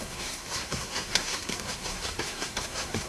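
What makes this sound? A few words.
handling noise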